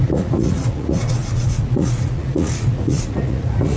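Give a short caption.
Dry-erase marker writing on a whiteboard: a string of short strokes of the tip across the board, with light taps between them, over a faint steady low hum.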